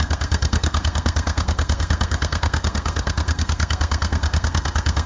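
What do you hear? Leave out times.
1954 John Deere 40's two-cylinder engine idling steadily.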